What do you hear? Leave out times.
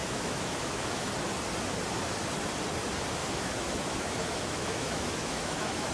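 Sajikot's Umbrella Waterfall pouring down: a loud, steady rush of falling water.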